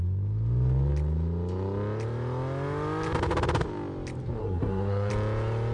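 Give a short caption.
A car engine accelerating through the gears.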